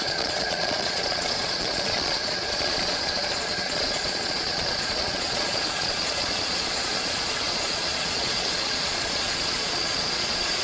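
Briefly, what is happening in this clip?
Maksindo AGR-GRP 150 electric grain mill running steadily, grinding dry grain into coarse meal. It makes a loud, even grinding noise with a steady high whine.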